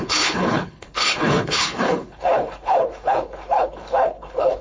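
Hand file strokes on metal, a knife's nickel-silver guard being filed. The first strokes are bright and rasping, then about halfway through they settle into an even rhythm of about two strokes a second, and they stop shortly before the end.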